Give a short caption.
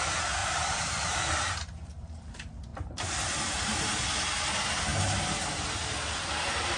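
Pressure washer wand spraying floor mats, a steady hiss over a low hum.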